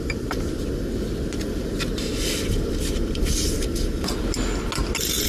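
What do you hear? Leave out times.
Single-burner canister gas stove running with a steady low rush under a pot of water being brought to the boil. Over it come clicks and clinks of coffee beans handled in a glass hand grinder.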